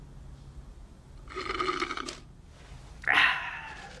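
A soft drink sucked up through a straw from a paper cup: a slurp about one and a half seconds in, lasting under a second. Near the end comes a louder, breathy sound.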